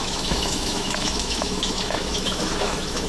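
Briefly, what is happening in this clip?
Cracker-battered fish frying in a pan and a pot of potatoes boiling on the stove: a steady hiss with scattered small pops.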